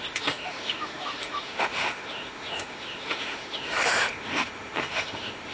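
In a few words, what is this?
bird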